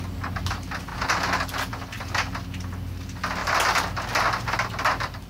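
PEX-aluminum-PEX air tubing rubbing and clicking against itself as a coil is turned and unwound by hand, in irregular faint scrapes with a longer one about three and a half seconds in. A faint steady low hum runs underneath.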